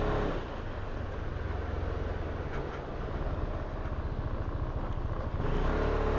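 Kymco Xciting S400i maxi-scooter's single-cylinder engine running at low riding speed, with road and wind noise: a steady low rumble.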